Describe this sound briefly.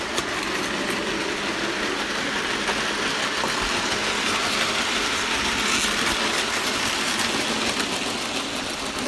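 HO scale model train running on the layout track: steady running noise from the motor and wheels.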